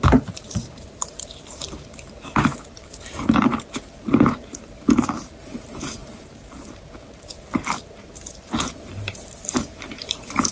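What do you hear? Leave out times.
Close-miked chewing of soft, crumbly chalk: irregular crunches as it is bitten and ground between the teeth, with a few louder bites.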